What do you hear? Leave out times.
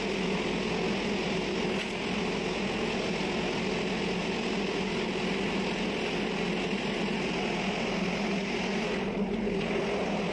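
Steady machinery drone with an even low hum and no change in pitch, typical of a ship's running machinery and ventilation heard on deck.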